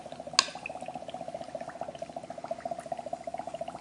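Dry ice bubbling steadily in a jar of cabbage juice, a fast, even run of small bubbles. A sharp tap about half a second in as a small piece of chalk drops into a paper cup of liquid.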